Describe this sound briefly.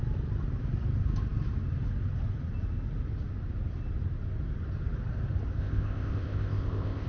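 City street traffic: cars and motorbikes passing over a steady low rumble, with faint voices now and then.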